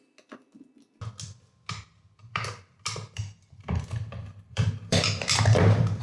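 Torx screwdriver working the screws out of a Garen 1/4 HP gate motor's metal housing: scattered clicks and scrapes, then a louder stretch of scraping and clattering of metal parts in the last couple of seconds.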